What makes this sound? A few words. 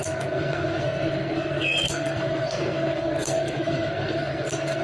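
nail clippers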